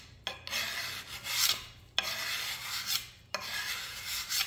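Steel bowyer's scraper drawn along a wooden bow stave in four long scraping strokes, taking off thick shavings.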